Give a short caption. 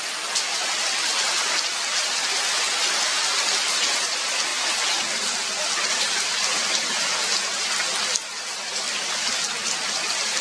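Steady rain falling on water and leaves, a dense even hiss of drops.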